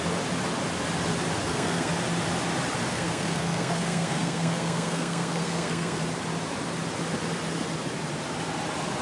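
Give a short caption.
Passenger ferry under way: the engine gives a steady low hum under the loud, even rush of the churning wake water.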